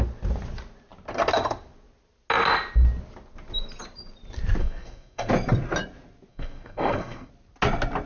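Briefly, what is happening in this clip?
Kitchen handling clatter: irregular knocks, thunks and clinks of containers and cupboard parts being moved and set down.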